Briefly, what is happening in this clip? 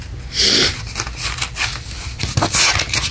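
Paper pages of a CD insert booklet being handled and turned.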